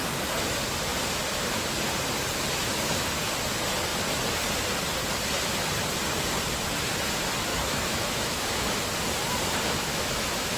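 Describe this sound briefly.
Tulimán waterfall, with its drop of nearly 300 m, crashing down: a steady, even rush of falling water and spray.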